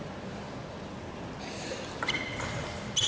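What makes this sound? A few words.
table tennis ball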